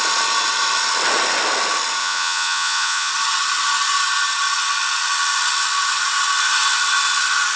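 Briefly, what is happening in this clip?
Zip-line trolley pulleys running along the steel cable: a loud, steady high-pitched metallic whine.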